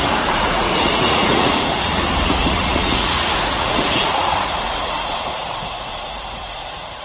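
Two coupled Class 158 diesel multiple units passing through on the near track: a loud rush of wheels on rail and diesel engines, which fades steadily over the last few seconds as the train runs away down the line.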